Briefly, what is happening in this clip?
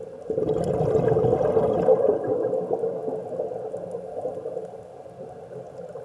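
Scuba diver breathing through a regulator, heard underwater: long stretches of rushing, bubbling exhaled air, with three short high-pitched hisses of inhalation.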